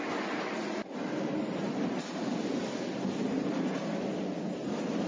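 Automatic chicken-leg packing line running, weigher and vertical bagging machine together, with a steady, dense mechanical noise. A brief dip in level about a second in.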